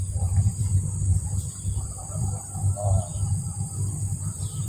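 Steady high-pitched drone of insects, with a low fluctuating rumble underneath.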